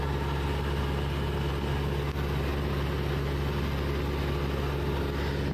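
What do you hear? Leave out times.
Single-engine Cessna's piston engine and propeller running at a steady pitch in flight, heard from inside the cabin as an even, loud drone.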